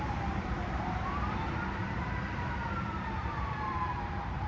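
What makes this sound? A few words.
siren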